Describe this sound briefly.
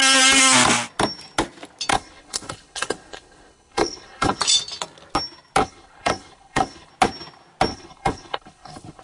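Cordless oscillating multi-tool (Ryobi 18V) plunge-cutting into rotted wooden door trim and jamb, its pitch dropping each time the blade bites and recovering as it eases off.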